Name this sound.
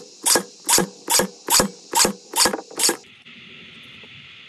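staple gun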